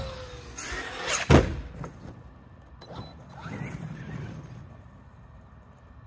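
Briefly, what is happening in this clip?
Traxxas Sledge brushless electric RC monster truck driving hard: its motor whines up and down in bursts.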